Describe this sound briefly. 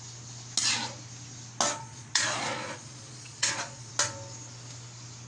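Metal ladle knocking and scraping against the wok while stirring a watery sardine stew, about six sharp strokes, one of them a longer scrape, over a low steady hum.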